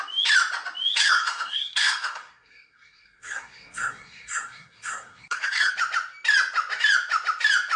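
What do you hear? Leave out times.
Grey francolin (teetar) calling.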